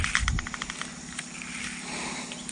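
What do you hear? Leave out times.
Baitcasting reel in use.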